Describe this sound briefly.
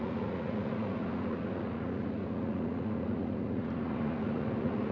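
Volvo heavy truck's diesel engine running steadily under load, a constant droning tone over the rumble of the truck.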